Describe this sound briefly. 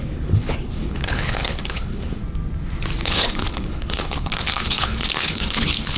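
Foil wrapper of a Topps Chrome baseball card pack crinkling and tearing as gloved hands rip it open.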